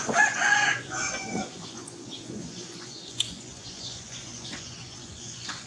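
A rooster crowing once, a held call of about a second and a half near the start, over quiet yard background.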